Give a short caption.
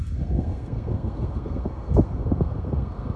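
Wind buffeting the phone's microphone, a loud fluttering rumble.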